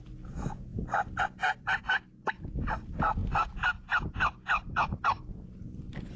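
Hunter's diaphragm mouth call imitating a wild turkey, blown through cupped hands. It gives a run of about five sharp notes, a short pause, then about ten more, roughly four a second.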